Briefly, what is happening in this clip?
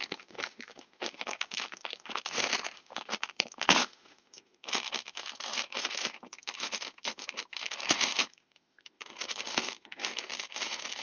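Packaging around a plush toy being crinkled and torn open by hand, in irregular spells of rustling with brief pauses.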